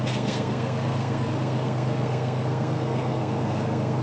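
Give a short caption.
Small workboat's engine running at low speed, a steady low hum that grows gradually louder as the boat draws near.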